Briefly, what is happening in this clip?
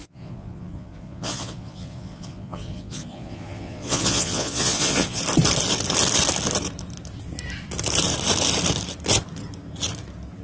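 A crumpled sheet crinkling and rustling in long bursts as small terracotta clay pots are handled and shifted around on it, with a few light knocks.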